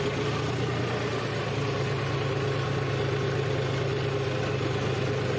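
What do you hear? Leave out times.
John Deere 5405 tractor's three-cylinder diesel engine running steadily as the tractor drives over paddy stubble.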